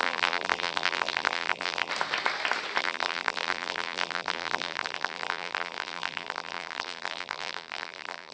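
Theatre audience applauding, the dense clapping thinning and growing quieter toward the end.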